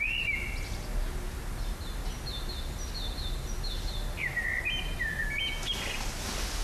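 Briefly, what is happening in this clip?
Songbirds chirping in several short, bright phrases over a steady low background rumble.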